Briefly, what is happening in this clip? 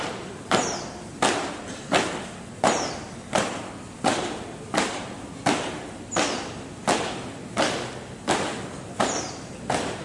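Marching footsteps of a squad stamping in unison on hard pavement.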